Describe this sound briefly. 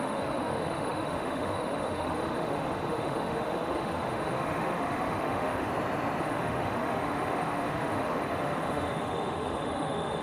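Steady roar of jet engines and rushing air heard inside an aerial refueling tanker in flight.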